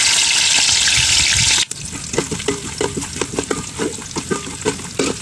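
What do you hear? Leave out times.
Chopped coconut pieces sizzling loudly in hot ghee in an aluminium pot.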